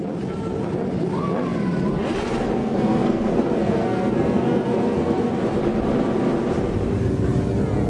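Several sport motorcycles' engines running and revving as the bikes set off together in a convoy, the pitch rising about a second in.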